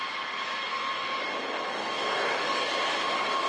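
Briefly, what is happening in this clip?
Boeing B-52 Stratofortress's eight jet engines, military versions of the JT3, running at taxi power.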